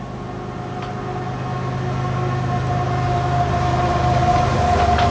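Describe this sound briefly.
Canadian National diesel freight locomotives approaching and passing.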